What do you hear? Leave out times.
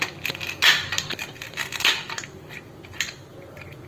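Handheld plastic vegetable cutter slicing ivy gourds into rounds: a few crisp clicks and crunchy snips as the blade cuts through.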